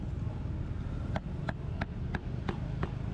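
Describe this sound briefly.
A cleaver chopping grilled pork on a chopping board.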